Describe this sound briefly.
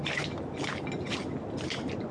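Footsteps crunching over rough ground.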